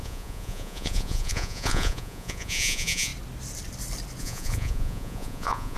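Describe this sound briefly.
Hands squishing and working slime, with scrapes and a few sharp clicks from small plastic makeup cases being opened and handled.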